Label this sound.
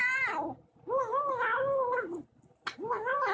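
kitten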